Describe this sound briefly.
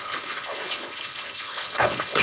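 Ghee and oil sizzling faintly in a pot on the stove with flour just tipped in for a béchamel roux.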